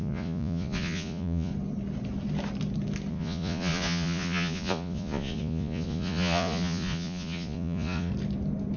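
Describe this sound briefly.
Spoon scooping and scraping thick brigadeiro filling out of a container onto a cake layer in irregular scraping strokes.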